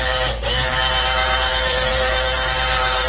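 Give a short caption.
Hand-held electric stick blender running steadily with a whirring hum while blending goat's milk lotion in a stainless steel pot.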